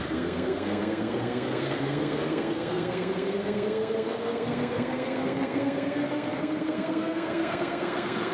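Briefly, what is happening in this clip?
Moscow metro train pulling away from a station platform.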